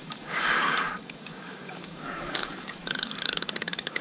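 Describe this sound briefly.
Handling noise close to the microphone: scattered sharp clicks and knocks with a few short rustles.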